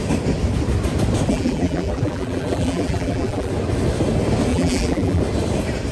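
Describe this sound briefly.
Freight cars rolling past close by: a steady rumble of wheels on rail with a clickety-clack and sharp metallic clicks now and then.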